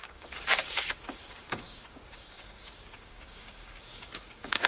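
Soft rustling of paper documents being handled, in two short bursts: about a second in and again near the end.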